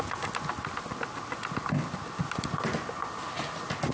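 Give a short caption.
Kittens' paws and claws scampering on a wooden floor: a quick, irregular patter of clicks and taps.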